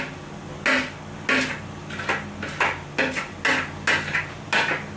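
A utensil knocking and scraping sauerkraut out of a plastic bowl into a stainless steel kettle. It makes about a dozen sharp, irregular knocks, roughly two a second, each with a short ring.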